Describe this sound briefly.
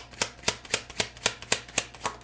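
A deck of oracle cards being shuffled by hand.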